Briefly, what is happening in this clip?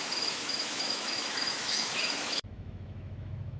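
Crickets chirping: one high, evenly pulsing trill over a dense steady insect chorus.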